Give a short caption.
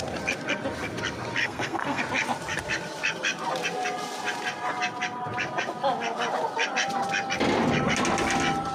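Domestic ducks quacking over and over in short calls.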